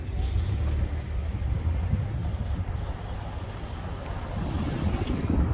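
Wind buffeting the microphone as a low, gusty rumble that grows stronger near the end.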